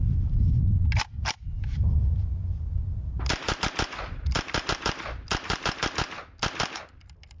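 Century Arms NAK9-X 9mm AK pistol firing steel-cased rounds, a string of rapid semi-automatic shots in quick groups lasting about three seconds. Two sharp clacks come about a second in, before the shooting starts.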